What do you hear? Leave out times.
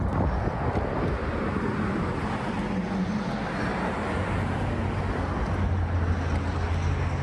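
Bicycle rolling over brick paving, a steady rough rumble and rattle.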